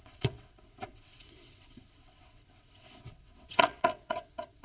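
Knocks and taps of a white sheathed electrical cable being fed through a hole and flopping against the plywood bottom of a cabinet, with a quick run of knocks about four seconds in.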